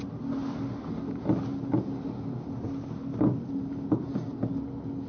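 Soft pats and light taps as hands press and turn a stuffed beef cachopo in flour on a ceramic plate, about six small knocks with the strongest about three seconds in, over a low steady hum.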